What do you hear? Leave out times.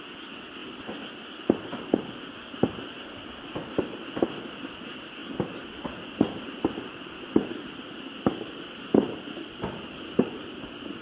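Distant fireworks shells bursting in a running barrage.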